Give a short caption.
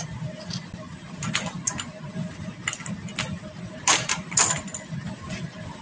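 Glass test tubes clinking against a wire test-tube rack and each other as they are handled and lifted out: a few separate sharp clinks.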